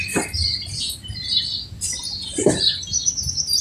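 Small birds chirping and trilling continuously, with two brief knocks, the louder one near three seconds in.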